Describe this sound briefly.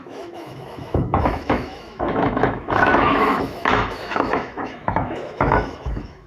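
Large plastic toy building blocks clacking and knocking together as they are picked up, stacked and pressed into place.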